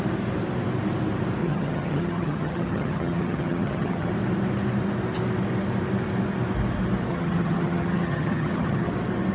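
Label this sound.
CNC machining center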